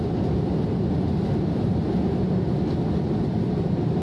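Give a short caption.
Steady cabin noise of a jet airliner in flight, heard from a window seat: an even, unbroken low rumble of engines and rushing air.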